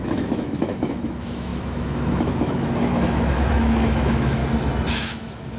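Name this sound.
train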